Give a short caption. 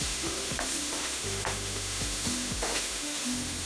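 Chopped onion, capsicum, green chillies and tomato sizzling in oil in a frying pan while a wooden spatula stirs the freshly added spices through them, with a few sharp clicks of the spatula against the pan.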